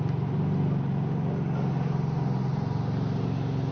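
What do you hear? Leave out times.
Sports car engine idling steadily close by, a low, even exhaust note with no revving.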